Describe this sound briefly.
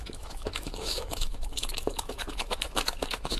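Close-miked chewing and biting of braised pork knuckle, with many small, irregular mouth clicks and smacks.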